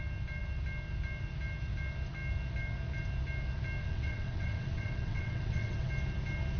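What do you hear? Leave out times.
Approaching Norfolk Southern freight train led by an SD70ACE diesel locomotive: a low rumble growing steadily louder.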